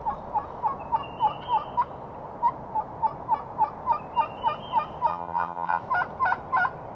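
Wild turkey yelping: an even run of about two dozen short yelps, three to four a second, with a brief break early on. The yelps grow louder and harsher before stopping about a second before the end.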